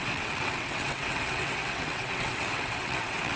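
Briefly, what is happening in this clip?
Concrete mixer's 10 hp diesel engine running steadily, turning the mixing drum.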